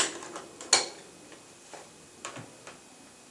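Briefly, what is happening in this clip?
Clicks and knocks of hands handling a handheld OTDR with rubber bumpers, tapping it and shifting it on the table.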